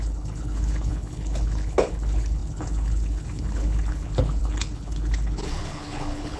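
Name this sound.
simmering pan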